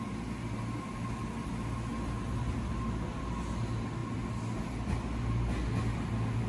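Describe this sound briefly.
Tobu Urban Park Line electric commuter train standing at the platform with a steady low hum from its equipment.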